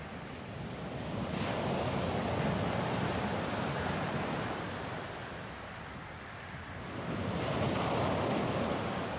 Field recording of waves breaking on Felixstowe Beach in Suffolk, England. Recorded using a stereo microphone and Zoom H4 recorder close to the water to try and capture the spray from the waves. Wind shield was used but a little bit of wind exists on the recording with a HPF used to minimise rumble. This recording has some distant chatter and children playing on beach.